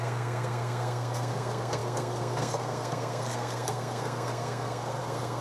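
NuTone bathroom exhaust fan running on its newly installed replacement motor and blower wheel: a steady low motor hum under a constant rush of air.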